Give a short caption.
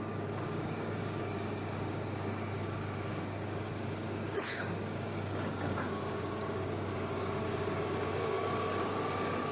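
Hydraulic excavator at work: its diesel engine runs steadily under a hydraulic whine that rises and falls.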